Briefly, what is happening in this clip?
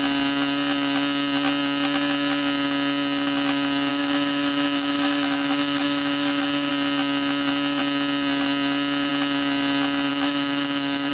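Lincoln .61 long-stroke model glow engine running steadily at a little over 8,000 rpm, turning an APC 13x6 propeller on its first break-in run after cleanup.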